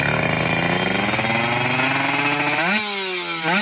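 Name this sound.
motorcycle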